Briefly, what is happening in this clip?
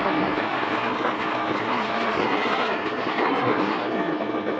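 Twin-turbojet Northrop F-5E Tiger II jets flying a formation display, a loud, steady jet roar with a hiss whose pitch slowly shifts as the formation moves.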